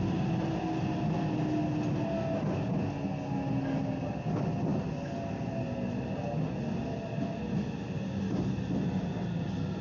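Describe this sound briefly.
Nagoya Municipal Subway 7000 series electric train running, heard from inside the car. Its inverter-driven traction motors whine in several tones that glide steadily down in pitch as the train slows, with wheel clicks over rail joints beneath the running noise. It has the same running sound as the Meitetsu 300 series.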